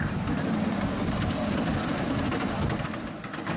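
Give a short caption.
Handmade ride-on miniature train running along its track.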